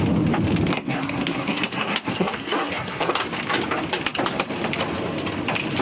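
Hailstones pelting the car's windshield and roof, heard from inside the car: a dense, irregular clatter of sharp knocks over a steady hiss of rain.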